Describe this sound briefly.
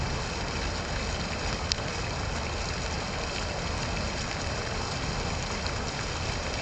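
Fountain water splashing and spilling steadily into its basin.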